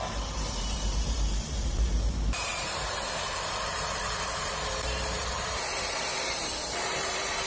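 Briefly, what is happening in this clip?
Electric drill running as it drills and drives screws into an aluminium window frame, a loud, steady mechanical noise.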